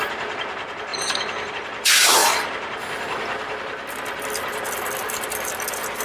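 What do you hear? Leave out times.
Heavy truck driving sound: a steady running noise.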